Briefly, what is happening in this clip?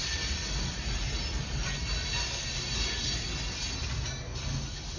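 Hopper cars of a freight stone train rolling past at close range: a steady low rumble of steel wheels on rail, with a thin high-pitched wheel squeal over it.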